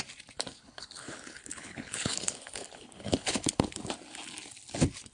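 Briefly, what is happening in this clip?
Thick peach slime being pulled by hand out of a plastic pumpkin-shaped jar and stretched.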